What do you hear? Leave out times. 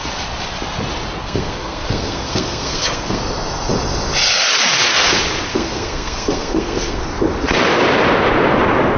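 Pyroland Populum ball-head bomb rockets fired one after another: loud rushing whooshes and shell bursts, several starting suddenly.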